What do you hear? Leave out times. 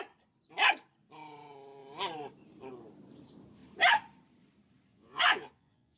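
Belgian Malinois puppy barking at a coconut shell in short, sharp yaps, in quick runs broken by pauses.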